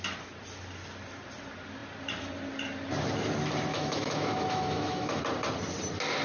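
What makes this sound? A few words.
hammer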